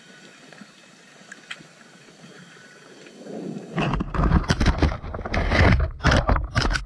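Underwater ambience with faint scattered clicks, then about four seconds in a loud, uneven rushing and buffeting of water against the camera housing as the camera is moved quickly through the water.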